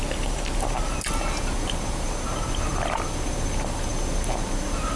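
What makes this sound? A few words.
drinking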